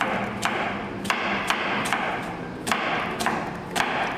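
Chef's knife slicing an onion on a plastic cutting board, the blade knocking sharply against the board about twice a second.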